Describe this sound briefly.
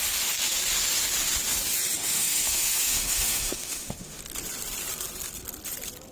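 Crunching, rustling and scraping handling noises in irregular bursts with short pauses, as a wooden squirrel feeder is cleared of snow and covered.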